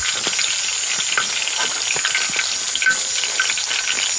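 Pacu fish frying in hot oil in a shallow pan, a steady sizzle dotted with small crackles. A sharp click about three seconds in.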